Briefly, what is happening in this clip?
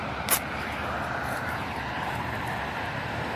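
Fire engine's diesel engine running and growing louder as the truck pulls out and drives past.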